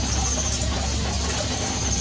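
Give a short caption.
Small birds chirping in the background: short, high, trilled chirps several times over a steady low rumble.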